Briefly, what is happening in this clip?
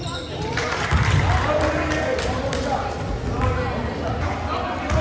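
A basketball bouncing on a hardwood gym floor in repeated dull thuds during play. Voices of players and spectators shout over it, echoing in a large gym.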